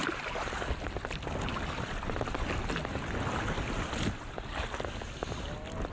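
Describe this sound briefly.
Wind noise on the microphone and sea water around a small fishing boat while a net is hauled in by hand, with scattered light clicks and splashes.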